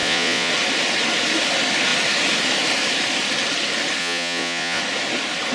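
Steady, even hiss of sea surf washing on the shore, with a few faint clicks.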